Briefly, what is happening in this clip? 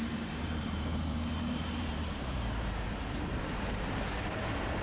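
Steady wind buffeting and road rumble on a bike-mounted action camera while riding a fixed-gear bicycle through traffic.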